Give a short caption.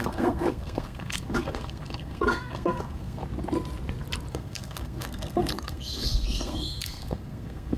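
A person chewing and crunching mouthfuls of bibimbap, with many short sharp clicks from the eating and from a wooden spoon working in a stainless steel bowl.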